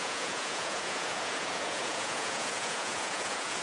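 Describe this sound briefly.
F/A-18 Hornet jet engines running on a carrier flight deck.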